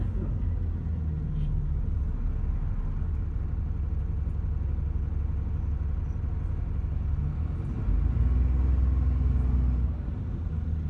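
ADL ALX400 Trident double-decker bus's diesel engine running with road rumble as it drives along, heard from inside the upper deck. The engine grows louder for about two seconds near the end.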